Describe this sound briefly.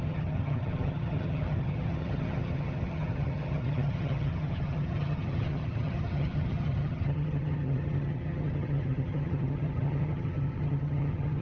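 John Deere 9870 STS combine harvesting corn: a loud, steady machinery drone from its engine and threshing works.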